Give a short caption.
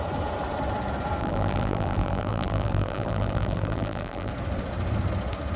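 Yamaha Drive2 gas golf cart driving, heard from its rear seat: a steady low engine hum with the tyres crunching over gravel.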